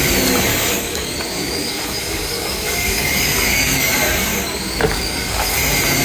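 Steady whirring machine noise with a faint high whistle that swells and fades about every three seconds. A few short sharp clicks come in the second half.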